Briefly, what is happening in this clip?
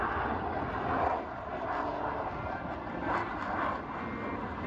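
Fixed-wing aircraft engine noise, a steady loud rush that swells several times.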